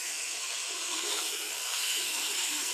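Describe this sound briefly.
Minced chicken and sliced onions sizzling in hot oil in a steel pot, stirred with a metal ladle.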